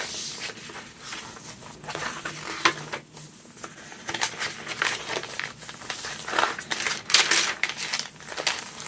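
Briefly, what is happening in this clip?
Stiff, aged paper pages of a thick handmade junk journal being turned and smoothed by hand: irregular paper rustling and crinkling, with a few sharper crackles along the way.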